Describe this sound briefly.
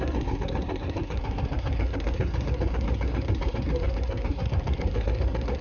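Diesel tractor engines of a Mahindra Yuvraj 215 and a Sonalika DI 750 running under load while pulling against each other, with a fast, even thudding beat.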